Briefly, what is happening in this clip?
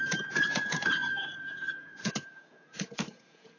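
Computer keyboard typing.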